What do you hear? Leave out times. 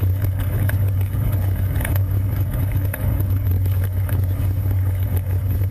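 Bicycle rolling over a brick-paved street, heard through a seat-post-mounted GoPro Hero 2: a loud, steady low rumble with a constant fine rattle from the bricks.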